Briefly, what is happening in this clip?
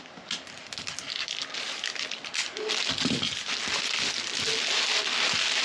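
Clear plastic packaging bags crinkling and rustling as they are handled and pulled off a kayak paddle, with a few soft knocks.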